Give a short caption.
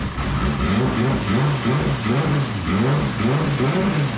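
Turbocharged 2JZ drift car engine running at a fast idle and being blipped through a hand-pulled throttle cable, its revs rising and falling over and over with short steady stretches in between, as it warms up after starting.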